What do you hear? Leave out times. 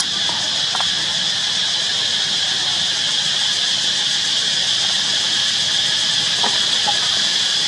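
Steady chorus of insects, a high, even drone.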